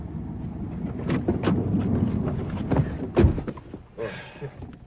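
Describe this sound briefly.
A car engine running, with a series of sharp knocks and clunks over it.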